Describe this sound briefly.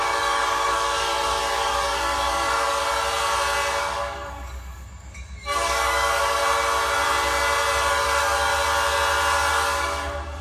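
Diesel locomotive's multi-chime air horn, Rock Island 4506 leading, sounding two long blasts, a short one and a final long one: the grade-crossing signal. After the horn stops, the locomotive's engine and the train's wheels rumble past loudly.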